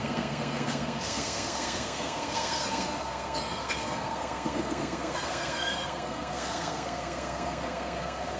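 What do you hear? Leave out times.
Norfolk Southern freight train passing close by behind its diesel locomotives, a GE D8-40CW, a D9-40C and two EMD SD60s, with steady rolling noise and wheel squeal.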